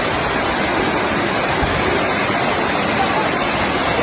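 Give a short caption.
Waterfall pouring over rock ledges into a shallow pool: a steady rush of water.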